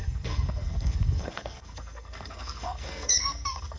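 A dog panting, with two short high whines that fall in pitch about three seconds in.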